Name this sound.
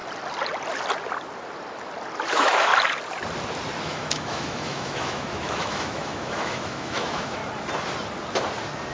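bird flock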